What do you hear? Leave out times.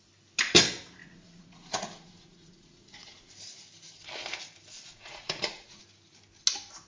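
Eggshells cracking over a glass bowl and an empty plastic water bottle squeezed and released to suck up egg yolks: a string of sharp clicks, cracks and plastic crackles, about twenty spread out.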